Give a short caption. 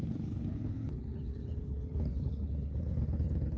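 Motorcycles riding past one after another, engines pulling away with their pitch rising as they accelerate.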